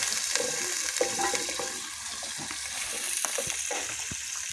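Food sizzling in a metal pot over an open wood fire: a steady hiss with scattered short clicks and knocks as it is stirred.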